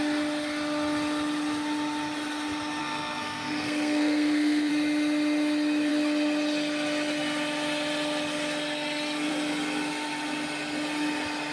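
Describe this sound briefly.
Ganglong multi-head CNC wood router, its spindle motors running with a steady high whine while the bits cut grooves into a solid wood door panel.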